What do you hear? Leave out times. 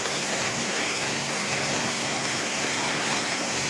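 Hailstorm with heavy rain, hail and rain pelting down in a loud, steady hiss that does not let up.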